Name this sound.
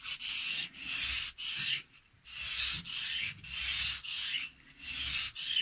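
whetstone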